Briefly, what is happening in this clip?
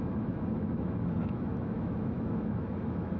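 Road noise inside a moving car's cabin.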